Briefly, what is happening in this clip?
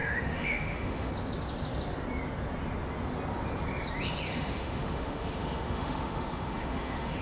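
Songbirds singing at dawn.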